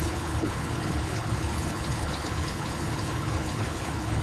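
Steady whir of a kitchen range-hood exhaust fan, with hamburger patties sizzling in a frying pan on an induction hob.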